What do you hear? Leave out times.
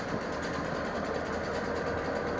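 Diesel freight locomotives idling with a steady engine rumble.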